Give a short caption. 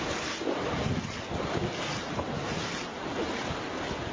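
Steady rush of flowing floodwater mixed with wind buffeting the microphone.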